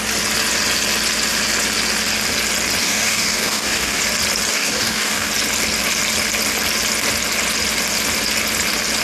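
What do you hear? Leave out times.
Chicken breasts searing in olive oil and butter in a frying pan, sizzling steadily.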